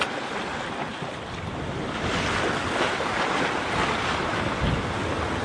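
Open-ocean waves washing and breaking, with wind on the microphone; the rush of water grows louder about two seconds in.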